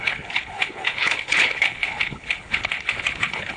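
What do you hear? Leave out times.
Airsoft gunfire.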